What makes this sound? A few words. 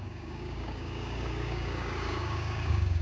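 motor scooter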